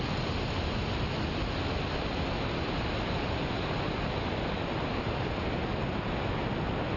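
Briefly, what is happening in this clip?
Steady, loud rushing noise, even from low to high pitches, with no tone or rhythm.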